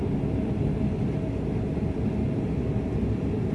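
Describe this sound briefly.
Cabin noise of a Bombardier CRJ-200 regional jet climbing after takeoff. A steady drone of its rear-mounted jet engines and the airflow, with a steady hum tone running through it.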